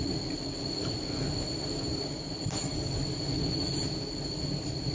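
A steady, very high-pitched whine, the loudest thing heard, cuts out for about half a second a little past halfway and then returns. Under it is the faint low rush of the flameworking burner's flame, with one sharp click near the middle.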